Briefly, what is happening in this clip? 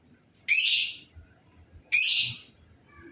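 A lovebird calling.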